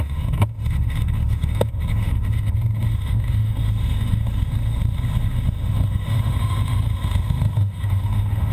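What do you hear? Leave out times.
Cyclocross bike riding over a slatted wooden footbridge: a steady low rumble of tyres and rushing air on the bar-mounted camera, with light knocks from the slats.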